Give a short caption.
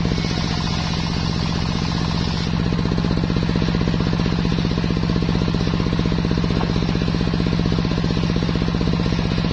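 Belt-driven circular saw blade of a small table sawmill, powered by a stationary engine that runs steadily with a fast, even knocking beat.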